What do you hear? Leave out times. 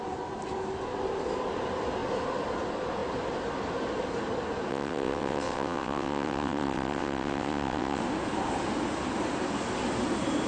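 Inside a BART rapid-transit car, the train's motors whine in several parallel tones that rise steadily in pitch as the train accelerates.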